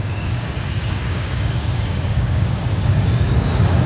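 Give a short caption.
Aircraft taking off.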